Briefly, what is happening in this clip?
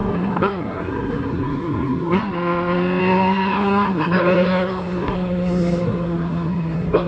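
Yamaha XJ6's 600 cc inline-four through a straight-piped 4-into-1 exhaust, heard from the saddle under hard riding.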